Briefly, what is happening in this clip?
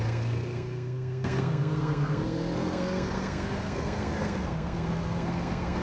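Motorcycle engine running, heard from a camera mounted on the front of the bike.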